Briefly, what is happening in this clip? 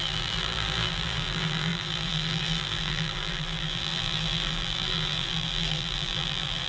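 Vehicle engine running steadily while driving at a constant speed, mixed with road and wind noise, picked up by a camera on the bonnet.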